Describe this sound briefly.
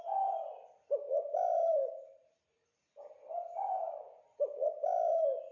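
Spotted dove (tekukur) cooing over and over, in short phrases of low coos, mostly paired, with brief pauses between phrases.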